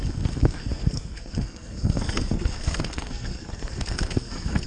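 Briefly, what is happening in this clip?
Mountain bike descending a dry forest trail at speed: tyres rumbling over dirt and roots, with a constant clatter of small knocks and rattles from the bike, and wind buffeting the microphone.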